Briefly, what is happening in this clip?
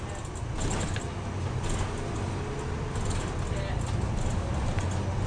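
Double-decker bus running on the road, heard from inside on the upper deck.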